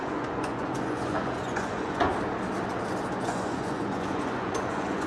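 Heavy lathe running with a large rough forged steel shaft turning in it: a steady machine hum with scattered light clicks and one sharper knock about two seconds in.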